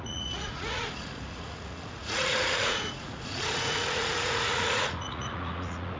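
Flypro XJaguar racing quadcopter's motors and propellers spinning up in short bursts on the ground. There is a brief rise and fall about half a second in, then a louder burst near the middle and a longer, steadier one after it.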